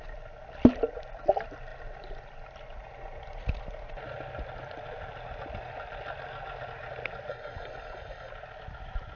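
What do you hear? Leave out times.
Muffled water noise heard through an underwater camera housing: sloshing and bubbling.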